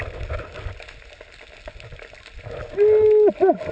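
Underwater water noise with clicking at the start, then about three seconds in a muffled voice-like call, held for half a second and dropping, followed by a second short falling call.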